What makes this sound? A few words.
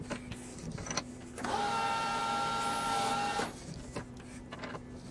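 lathe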